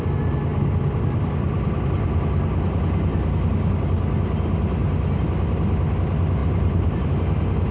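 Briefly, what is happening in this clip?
Karosa C955 Récréo intercity bus under way, heard from inside the passenger cabin: a steady low drone of the diesel engine with road noise.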